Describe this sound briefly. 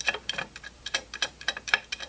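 Runs of quick metallic ticks and clicks as screws are driven to fasten an aluminum bearing block to its plate, after a couple of low bumps from handling the parts.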